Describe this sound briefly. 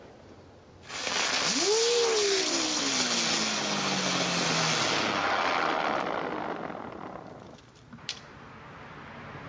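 Ground bloom flower firework spinning on the ground.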